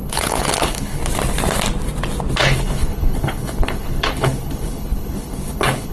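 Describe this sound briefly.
A tarot deck shuffled by hand over a wooden table: a continuous run of soft card flicks and slides.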